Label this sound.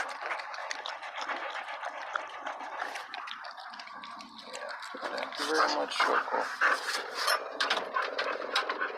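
dog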